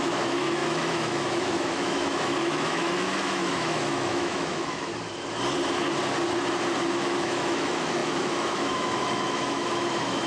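Engine running on gasoline vapor fed from a homemade vaporizing chamber, a steady hum whose pitch slowly rises and falls a few times. The sound dips briefly about four and a half seconds in and comes back abruptly about a second later.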